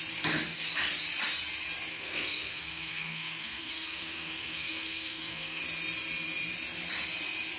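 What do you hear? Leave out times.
Small toy RC helicopter's electric rotor motors whining steadily, the pitch gliding up and down now and then.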